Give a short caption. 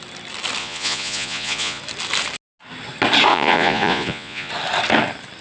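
A thin plastic bag crinkling and rustling as thick, wet bait dough is spooned into it, with a spoon scraping and knocking against a plastic basin. The sounds come in irregular bursts with a few sharp clicks.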